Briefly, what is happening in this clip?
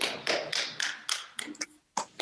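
Close handling noise on the recording device: a quick, irregular run of taps and knocks as hands grip and adjust it.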